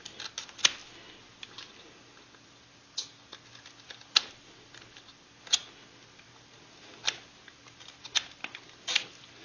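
Pocketknife blade making small chip cuts in a bark-covered twig: a string of short, sharp snicks and clicks about a second apart as the blade bites in and chips come free.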